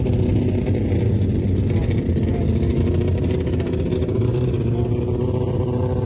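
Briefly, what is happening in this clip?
Several 1000cc grasstrack sidecar outfits' engines running together at a steady, loud level, their notes overlapping.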